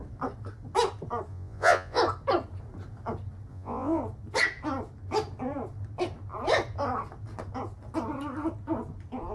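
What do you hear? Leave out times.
Small fluffy puppy yapping in quick runs of short, high-pitched barks at its own reflection in a mirror.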